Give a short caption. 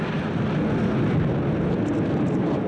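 Loud, steady jet engine rumble from a formation of J-10 fighters' afterburning turbofans climbing away overhead.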